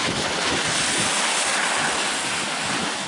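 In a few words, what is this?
skis on snow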